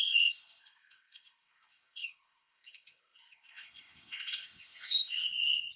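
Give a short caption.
Brown-chested jungle flycatcher singing in short, varied phrases of fluting whistles, many sliding downward in pitch, separated by pauses and single chips.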